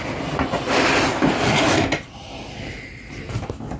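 Soft rubbing and a few light knocks as an all-in-one liquid cooler's tubing and pump block are drawn out of a foam packing insert in a cardboard box, for about two seconds.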